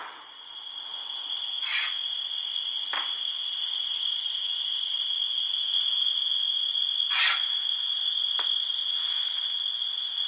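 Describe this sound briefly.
Recorded fireworks ambience played by a smart-lighting app: a steady high-pitched trill throughout.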